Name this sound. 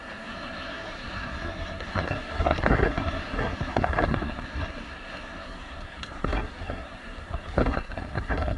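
mountain bike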